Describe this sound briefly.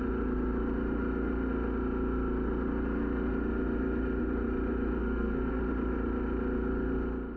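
SCAG V-Ride stand-on mower's engine running at a steady speed, with its front-mounted Umount blower blowing leaves and debris off the curb.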